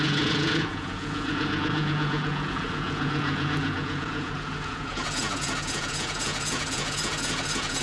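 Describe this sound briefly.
A boat's inboard engine running with a steady drone.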